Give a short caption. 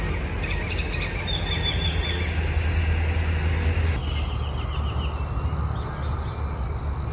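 Early-morning outdoor ambience.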